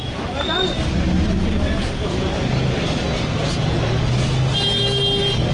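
Crowded street ambience with a steady low hum and background voices, and a vehicle horn sounding twice: a short blast at the start and a longer one of about a second near the end.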